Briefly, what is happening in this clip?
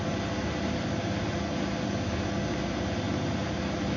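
Siemens Siwamat IQ 716 front-loading washing machine spinning its drum at a steady speed: an even motor hum and drum whir with a few steady tones, not changing in pitch or loudness.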